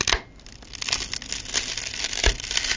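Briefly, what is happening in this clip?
Cured expanding construction foam being squeezed and torn apart by hand.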